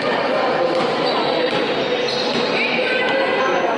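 Indistinct voices echoing in a large hall, with several sharp knocks at irregular intervals.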